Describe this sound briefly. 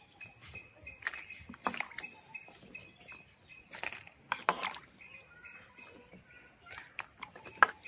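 Steady high chirring of crickets, with irregular light knocks, clicks and watery splashes as a ladle scoops Ceylon olives out of water in a clay pot and drops them into a woven basket.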